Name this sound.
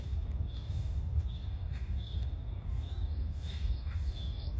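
bird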